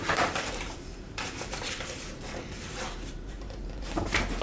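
Pages of a paper booklet being turned and handled: a sharp rustle about a third of a second in, softer rustling after it, and another rustle near the end.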